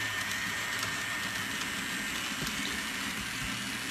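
TT scale model trains running on the layout: a quiet, steady whirring hiss of small locomotive motors and wheels on the rails, with a thin steady high whine and a few faint ticks. The MTB SW1200 on the outer track runs noisily, a fault its owner has not found the cause of.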